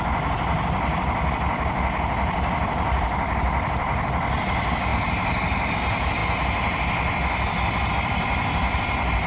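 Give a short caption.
Steady rolling rattle and rumble of HO scale model train wheels on the rails, heard from a camera riding on a flatcar pushed by a model locomotive.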